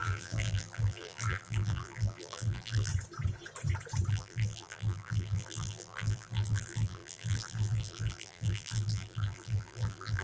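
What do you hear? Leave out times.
Aquarium air stones bubbling, a steady, irregular burble of water.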